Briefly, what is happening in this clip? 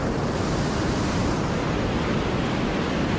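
Fast river water rushing and churning through a concrete weir, a loud steady rush with no breaks.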